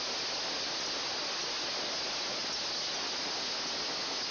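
Hailstorm: hail falling heavily in a loud, steady rush that does not let up.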